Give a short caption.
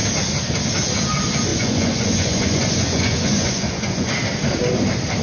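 Steam locomotive hauling carriages as it approaches.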